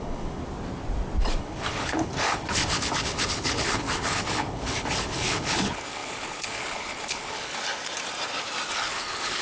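Hand scrubbing the metal hub of a small charger-cart wheel: a few light clicks, then a run of fast rubbing strokes for several seconds, fading to softer faint scratching near the end.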